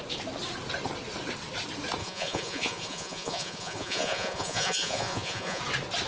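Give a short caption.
Raw chicken leg pieces being mixed by hand with a wet spice marinade in a stainless steel bowl: squishing and rubbing, with irregular clicks and clinks against the steel bowl.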